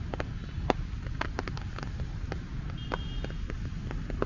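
Raindrops tapping irregularly on an umbrella overhead, a few sharp drops a second, over a steady low rumble.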